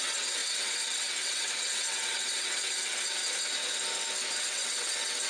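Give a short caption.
Powermatic 141 14-inch vertical bandsaw running steadily while a block of wood is fed through its blade.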